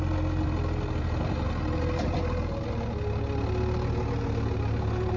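Diesel engine of a JCB backhoe loader running steadily as the machine moves, with a single sharp knock about two seconds in; the low engine note shifts slightly about two and a half seconds in.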